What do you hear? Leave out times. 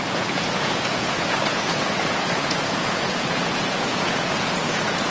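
Steady rain falling, an even hiss of drops that holds at the same level throughout.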